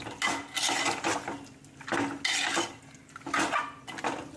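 A spoon scraping and knocking against an aluminium pot while stirring raw mutton pieces with salt, turmeric and ginger-garlic, in irregular clusters of clinks and scrapes every half second to a second.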